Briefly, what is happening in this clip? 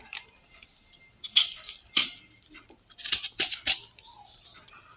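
A knife scraping and tearing the dry, papery skin off a red onion.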